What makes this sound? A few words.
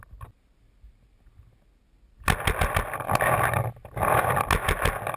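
paintball marker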